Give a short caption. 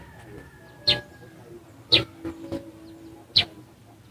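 A small bird chirping.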